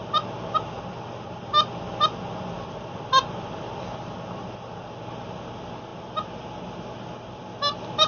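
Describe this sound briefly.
Capuchin monkey giving short, squeaky pitched calls, about twenty in all, in three runs with pauses between.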